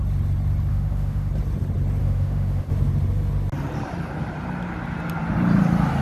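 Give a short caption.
Ferrari California's V8 idling.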